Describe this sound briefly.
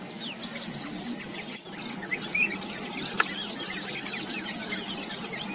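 Outdoor chorus of small birds.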